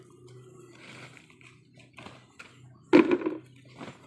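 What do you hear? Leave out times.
Hands scrabbling through dry leaves and fallen pili fruits, the fruits clicking against each other.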